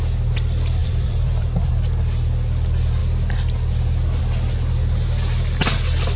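A motor running steadily, a low even drone, with a few faint ticks and a brief sharp crackle about five and a half seconds in.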